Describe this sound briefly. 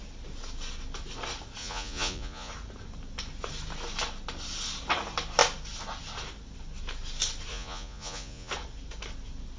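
Sketchbook pages being turned by hand.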